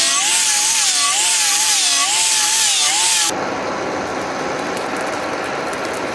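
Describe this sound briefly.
Angle grinder grinding the steel of a cleaver blade.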